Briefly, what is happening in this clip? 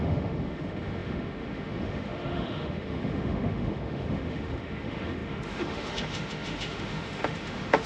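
Steady low rumble of a boat under way, with water and wind noise on the microphone.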